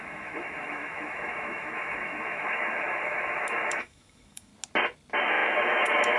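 Aquário RP-70 CB radio's speaker hissing with open receiver static. About four seconds in the hiss cuts out, there are a few light clicks, and it comes back twice as the mode button is pressed to switch from lower sideband to AM.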